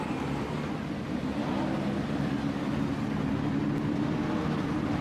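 A column of motorcycles riding past one after another, their engines running in a steady mix of engine notes that grows a little louder about two seconds in.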